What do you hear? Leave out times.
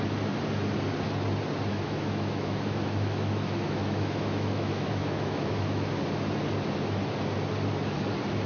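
A car running on a chassis dynamometer with a large cooling fan blowing in front of it: a loud, steady rush with a low hum underneath. Late on, a faint whine begins to rise slowly in pitch.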